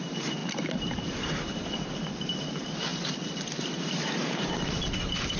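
Two sharp clicks from a break-action shotgun being handled, about a second in, then footsteps rustling through dry leaf litter.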